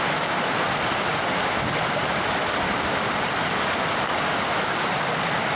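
Steady outdoor hiss of wind over choppy lake water, with faint clusters of short, high-pitched chirps scattered through it.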